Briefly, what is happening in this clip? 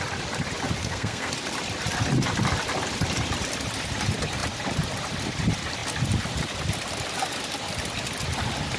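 Thunderstorm rain falling steadily, with a little hail still mixed in. A few low thumps break in.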